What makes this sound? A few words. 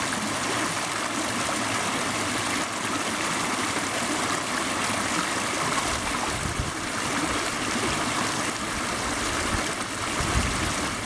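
flowing water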